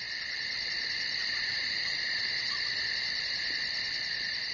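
Steady insect chorus: several high, continuous chirring notes with a fast, even pulse on top.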